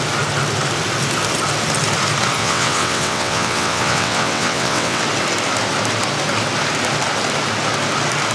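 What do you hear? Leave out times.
Several model trains running at once on a layout: a steady rattling hiss of small electric motors and metal wheels on track, with fine ticking throughout.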